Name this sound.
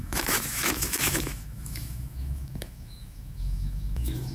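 handling noise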